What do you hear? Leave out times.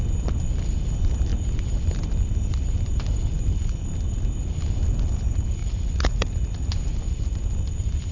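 Night insects calling in a steady, unbroken high-pitched chorus, over a low rumble.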